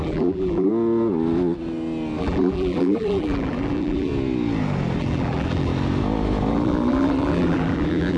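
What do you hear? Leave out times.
Yamaha motocross bike's engine heard from on board while being ridden, revving up and dropping off again and again as the throttle is opened and closed through the track.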